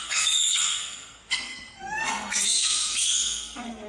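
Baby macaques squealing in short high-pitched bursts, with one call rising in pitch about two seconds in.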